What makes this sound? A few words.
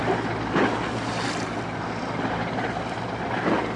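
ship engine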